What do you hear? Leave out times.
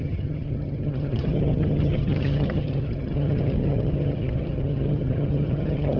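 Downhill mountain bike running fast over a dirt trail, heard through a GoPro: a heavy rumble of wind buffeting and tyres on dirt, with the bike knocking and rattling over bumps.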